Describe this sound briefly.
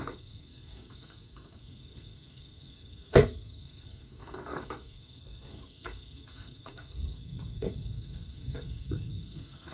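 Rice being scooped out of a metal pot with a serving spoon: scattered scrapes, clinks and knocks against the pot.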